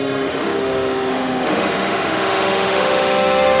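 On-board sound of a NASCAR Cup Chevrolet's pushrod V8, lifted off the throttle through the corner, then back on the throttle about two seconds in, the engine note building steadily. A clean lift and a smooth return to full throttle without floating the pedal is the sign of a car that is handling well.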